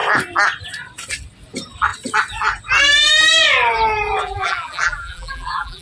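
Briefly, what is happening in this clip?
Domestic fowl calling.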